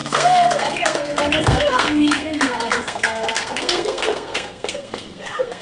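A small audience applauding as the band's last held chord dies away in the first moment, with voices calling out among the clapping. The applause thins out and grows quieter toward the end.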